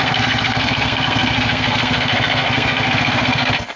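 BSA A65 650 cc parallel-twin engine on a hot, slow tickover, running evenly with a sharp click right at the start, then stalled on purpose: it dies suddenly near the end.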